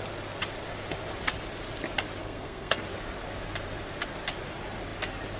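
Scattered sharp clicks, irregular at about one or two a second, over a steady low hum.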